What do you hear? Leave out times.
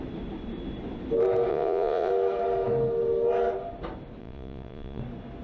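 Steam locomotive pulling away, its rhythmic exhaust chuffing and wheel noise fading as it leaves.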